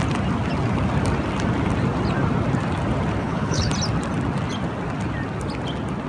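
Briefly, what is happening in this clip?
Steady rush of a swollen river flowing over rock, with light rain speckling the water as fine ticks.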